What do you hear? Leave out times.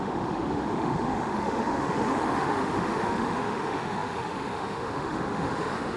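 Pacific surf breaking and washing up the beach: a steady rush of waves that swells and eases in slow surges.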